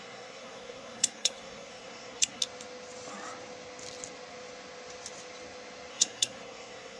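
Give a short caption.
Push button and 12-volt relays clicking as the button is pressed and released to latch the circuit on and off. The clicks come as eight sharp pairs.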